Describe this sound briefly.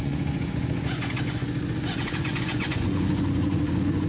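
Yamaha YZF-R1 inline-four with an Akrapovic exhaust idling steadily.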